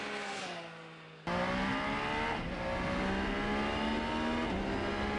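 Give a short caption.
Motorcycle engine accelerating through the gears, heard from the rider's seat.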